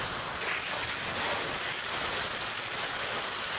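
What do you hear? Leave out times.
Fire hose nozzle spraying a steady, loud rushing jet of water onto burning debris, the spray hissing as it hits the fire.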